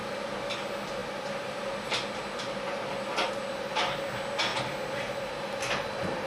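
Sharp metal clicks and knocks, about six spread out, as steel clamp parts are handled and set against a machine vise on a milling machine's steel table, over a steady machine hum.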